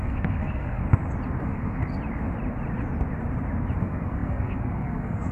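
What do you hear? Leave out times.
Open-air ambience on a grass training pitch.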